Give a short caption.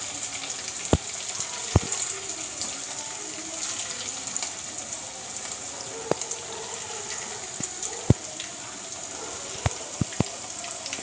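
Marinated chicken pieces deep-frying in hot oil in a clay pot as they are dropped in: a steady sizzle with scattered pops and crackles.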